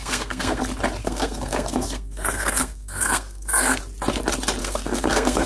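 A metal spoon stirring a thick gram-flour (besan) and water batter in a stainless steel bowl, scraping the bowl with quick, continuous strokes.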